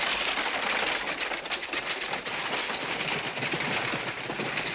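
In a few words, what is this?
horse hooves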